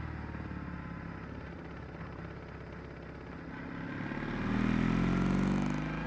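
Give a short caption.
BMW R1100R's air- and oil-cooled boxer twin engine running under load while riding, picked up by a microphone under the seat. The engine note climbs and falls repeatedly as the throttle is opened and closed, with a few brief drops in between.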